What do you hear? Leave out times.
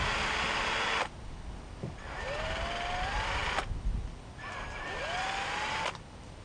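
Cordless drill running in four bursts, its whine rising in pitch each time the motor spins up.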